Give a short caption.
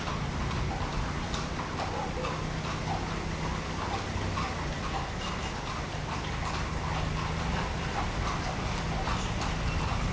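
Horses' hooves clip-clopping on a paved street, many strikes in quick succession, over the low steady running of a vehicle engine.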